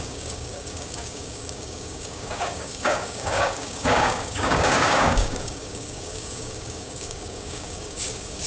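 Chopped greens frying steadily in a metal pan, with a few kitchen knocks and a louder rush of noise about four and a half seconds in.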